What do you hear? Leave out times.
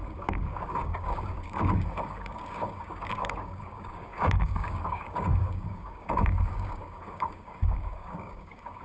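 Choppy waves slapping and splashing against a wooden canoe's hull while it is paddled through rough, windy water, with wind buffeting the camera microphone.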